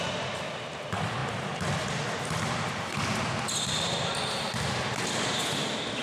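Indoor football pickup game on a hard court in a large sports hall: the ball being kicked and bouncing in repeated sharp knocks, short high squeaks from the players' movement on the floor, and players calling out.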